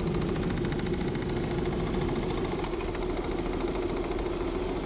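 2000 Saturn L300's 3.0-litre V6 running steadily with its accessory belt on, carrying a steady whining tone and a rapid, even rattle. The noise comes from the power steering pump, whose pulley wobbles on a worn internal bushing: the pump is shot.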